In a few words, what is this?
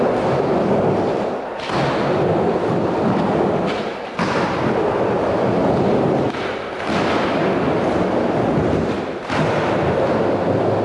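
skateboard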